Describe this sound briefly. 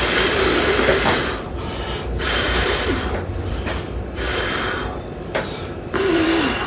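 A person blowing hard through a drinking straw onto wet acrylic paint in four long puffs, drawing breath in between.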